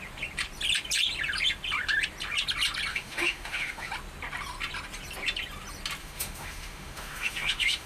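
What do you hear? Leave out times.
A flock of caged budgerigars chattering: many short chirps, warbles and squawks in overlapping bursts.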